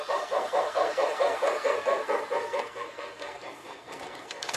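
Lionel Thomas the Tank Engine toy train running on its track with a fast, even chugging rhythm of about seven beats a second that fades after a few seconds, with a couple of sharp clicks near the end.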